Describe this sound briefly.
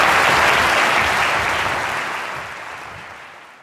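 Large theatre audience applauding steadily.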